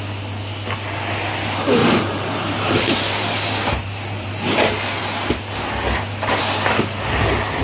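Bosch vacuum cleaner running steadily, its floor head pushed over a pile rug, with a low steady hum and a few sharp clicks about three and five seconds in.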